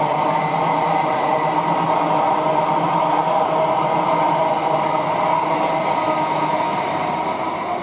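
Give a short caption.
South Western Railway Class 701 Arterio electric multiple unit passing through the station.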